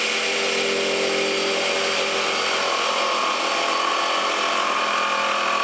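Milwaukee cordless jigsaw running steadily as its blade makes a straight cut through a plywood board.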